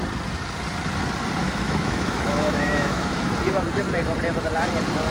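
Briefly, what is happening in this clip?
Motorcycle engine running while the bike is ridden along the road, with wind noise rumbling on the microphone.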